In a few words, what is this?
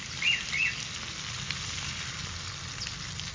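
birds, sizzling food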